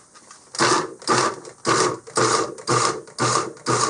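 Small electric food chopper pulsed in short bursts, about two a second, starting about a second in, its motor and blade chopping garlic scapes in olive oil.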